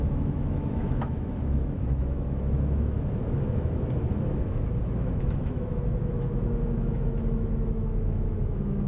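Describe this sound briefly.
Volvo B7TL double-decker bus's six-cylinder diesel and gearbox heard from the upper deck while under way, with the whining tone that earns it the nickname 'hoover'. The pitch climbs as the bus pulls away and works through the gears, and falls back as it eases off, several times over.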